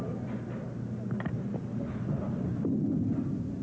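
Bowling-alley ambience, a low rumble with faint audience murmur; about two and a half seconds in it grows louder as a bowling ball is delivered onto the wooden lane and rolls.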